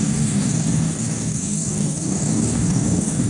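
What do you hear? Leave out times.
Light modified pulling tractor's engine running hard at high revs under load during a pull, with a strong high hiss over the low engine note.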